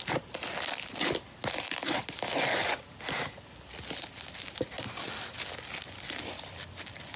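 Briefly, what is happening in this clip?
Blue foam-bead slime (floam) being pressed, poked and squeezed by hand in a plastic tub.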